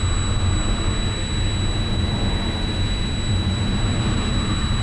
heiderscheid, wind power plant
Standing by a wind mill on a windy summer morning. The steady sound of a inside generator and the regular movement sound of the mills wings. In the distance the traffic of the nearby street.
Heiderscheid, Windkraftwerk
Neben einer Windmühle an einem windigen des im Turm befindlichen Generators und das Geräusch der regelmäßigen Bewegung der MWindrotoren. In der Ferne der Verkehr auf der Straße.
Heiderscheid, éolienne
Debout au pied du mât de l’éolienne. Un avion à moteur traverse le ciel, des oiseaux gazouillent et le bruit du mouvement des pales de l’éolienne.
Project - Klangraum Our - topographic field recordings, sound objects and social ambiences